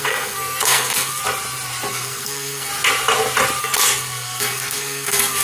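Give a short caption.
Coins clinking and clicking at irregular moments as a parrot picks them up off a tabletop and drops them into a skeleton coin-bank toy.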